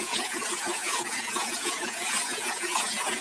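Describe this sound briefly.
Steady hiss and splatter of a jet of water from a hose striking a tractor's spinning rear tyre and being flung off as spray.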